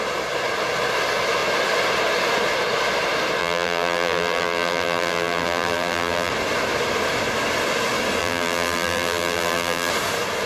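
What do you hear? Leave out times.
Funke Zilverfontein category 1 silver fountains hissing steadily as they spray sparks.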